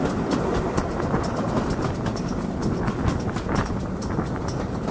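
Steam locomotive running along the line, heard from its footplate: a steady rushing noise with a fast, even beat of sharp clicks, about five a second.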